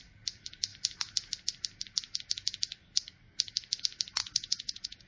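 MMD Holy Panda tactile mechanical keyboard switches being pressed in quick succession: a fast run of sharp clacks, about seven a second, with a short pause a little past the middle.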